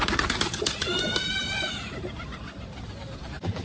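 A pigeon's wings clapping and flapping as it is released from the hand and takes off, a quick run of beats in the first second. A single drawn-out high call follows, rising a little and falling again.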